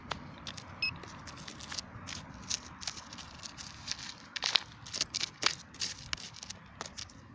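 Plastic pinpointer probe poking and scraping through loose, stony soil in a dig hole: an irregular string of small clicks, scratches and crackles of grit and pebbles.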